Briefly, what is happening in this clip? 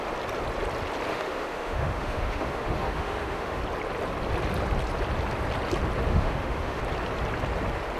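River water rushing steadily over the riverbed.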